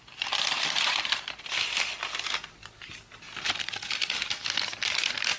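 Paper packaging being unwrapped by hand: irregular spells of crinkling and rustling with sharp crackles as a small wrapped package is opened.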